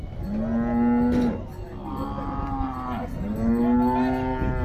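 Cattle mooing: three long, loud moos one after another.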